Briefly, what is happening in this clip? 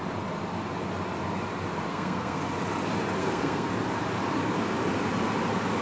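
KiHa 32 diesel railcar pulling out of the station.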